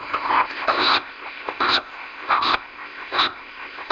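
Another rabbit's sounds played back as a recording: a run of short bursts, about one every three-quarters of a second, starting abruptly.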